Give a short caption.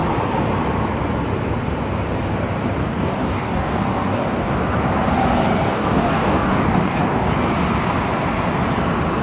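Steady road traffic noise from cars passing on a busy highway: a continuous rush that swells and eases a little as vehicles go by.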